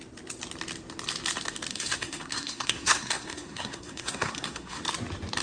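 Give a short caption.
A trading card pack's foil wrapper being crinkled and torn open by hand.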